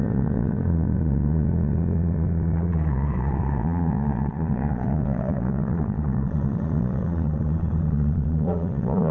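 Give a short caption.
Indian Super Chief V-twin engine running on the move, its note rising and falling with the throttle through the bends.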